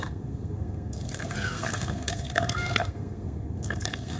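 Hot water poured from a thermos flask into a plastic cup over tamarind and sugar, to dissolve them. There are a few sharp clicks at first as the flask's lid is handled, then a steady pour.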